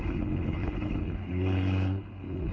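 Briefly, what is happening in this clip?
BMW M2's N55 turbocharged straight-six heard through its Akrapovic exhaust while driving.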